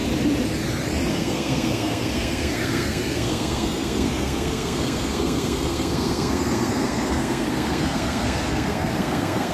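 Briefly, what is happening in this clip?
Steady rushing roar of a waterfall, an even noise that holds at one level without gusts.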